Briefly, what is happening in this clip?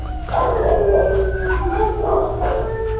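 A dog howls one long drawn-out call that sinks slowly in pitch.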